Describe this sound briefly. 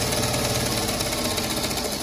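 Singer Featherweight sewing machine running at a steady speed, stitching a seam across fabric squares.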